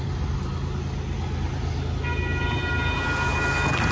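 Approaching BNSF freight locomotive's air horn sounding one long, steady multi-note chord that starts about two seconds in and is still going at the end, a crossing warning, over a steady low rumble. A passing car adds a louder swell near the end.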